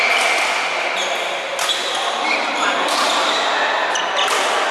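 Badminton rackets striking shuttlecocks, several sharp hits across the several seconds, with short high-pitched squeaks of court shoes on the court floor.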